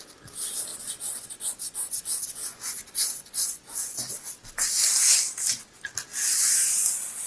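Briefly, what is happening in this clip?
Thin paper rustling and crinkling as hands rub and press it down over a canvas on a board, in irregular swishes, so the canvas beneath sticks to the PVA glue.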